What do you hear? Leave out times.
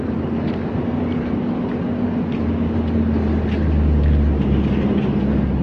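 A heavy vehicle's engine runs with a low rumble, its note shifting in pitch.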